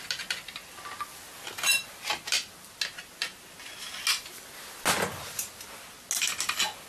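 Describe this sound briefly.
Clutch plates of a Yamaha XT600 single-cylinder engine clinking and knocking as friction and steel plates are slid one by one onto the clutch basket. The sharp clinks come at uneven intervals.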